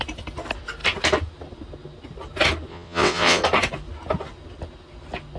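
Kitchen handling noises: scattered short clicks and clatters of cookware and utensils on a ceramic hob. A cluster comes about a second in and a busier run falls just past the middle.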